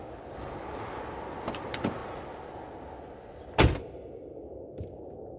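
Car door clicking open about two seconds in, then the driver's door shutting with one loud thump that cuts off the open-air background. A woman's breathy sigh follows near the end.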